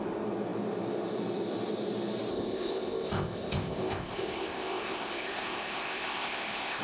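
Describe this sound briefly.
Noise soundscape of a dance score: a dense steady rush with a low hum. It dips.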